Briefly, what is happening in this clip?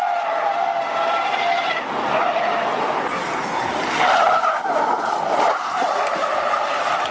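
Car tyres squealing through long high-speed drifting slides, with the car's engine running hard underneath.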